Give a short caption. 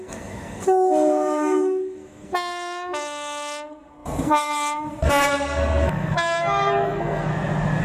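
Two-tone train horns sounded as a long run of short high and low blasts, played like a tune of many notes.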